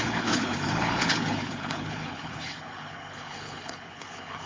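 Mercedes-Benz Unimog's diesel engine running as the truck pulls away over rough ground. The engine sound fades about two seconds in, with scattered sharp clicks and crackles.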